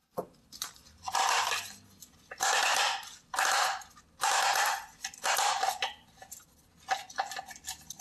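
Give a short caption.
Nylon trimmer line being hand-wound into an Echo Speed Feed plastic trimmer head.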